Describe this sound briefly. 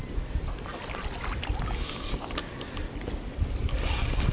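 Wind buffeting the microphone, an uneven low rumble that rises and falls, with a few faint clicks.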